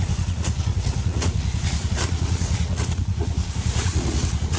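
A cow tearing off and chewing the tops of tall bromegrass at close range: irregular short tearing and crunching sounds over a steady low rumble.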